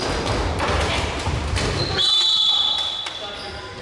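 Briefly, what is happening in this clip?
Dodgeballs thrown in play, bouncing and striking the hardwood floor of an echoing sports hall in a series of sharp thuds, among players' shouts.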